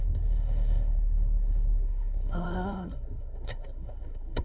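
Low rumble of a car driving, heard inside the cabin, easing off about three seconds in. A brief wavering voice sound comes near the middle, and a few sharp clicks and knocks follow near the end.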